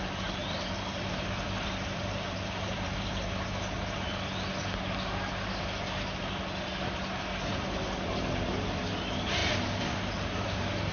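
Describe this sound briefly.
Electric RC buggy (Thunder Tiger EB-4) driving slowly across a tiled floor, its motor giving a few short faint whines.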